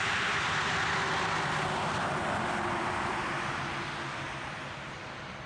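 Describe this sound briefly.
A road vehicle passing close by.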